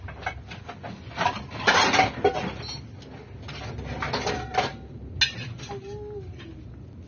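Kitchenware being handled: pots, dishes and containers clattering and clinking in a string of knocks, loudest in a burst about one and a half seconds in, with a single sharp knock about five seconds in.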